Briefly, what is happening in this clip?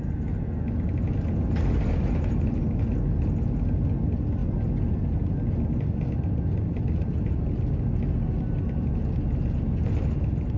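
Airbus A330-300 on its landing roll, heard from the cabin over the wing: a loud, steady rumble of engines and wheels on the runway.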